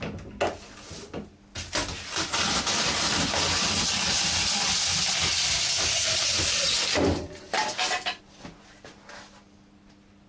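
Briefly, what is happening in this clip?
Hand-cranked homemade chainsaw, its gears driving the saw chain, cutting into a block.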